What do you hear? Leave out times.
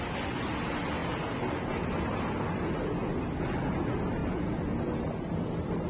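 Heavy rain falling steadily on trees and foliage.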